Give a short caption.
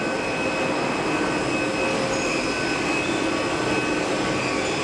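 Cable extrusion line machinery running: a steady, loud mechanical noise with several constant tones through it, unbroken throughout.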